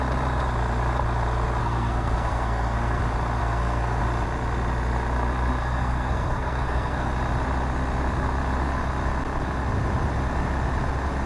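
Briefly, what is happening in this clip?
Motorcycle running steadily while riding a dirt road, its engine hum mixed with wind and tyre-on-gravel noise.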